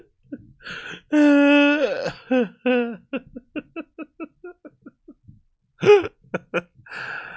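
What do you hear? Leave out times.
A man's wordless vocal sounds.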